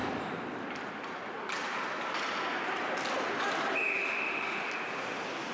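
Ice hockey play in a rink: a steady hiss of skates on ice with a few sharp stick-and-puck knocks. Near the end a referee's whistle sounds once, a steady tone of about a second that stops play.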